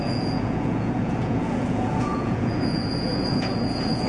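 Electric commuter train running, heard from inside the front car: a steady rumble of wheels on rail, with a high thin wheel squeal briefly at the start and again for over a second about three seconds in.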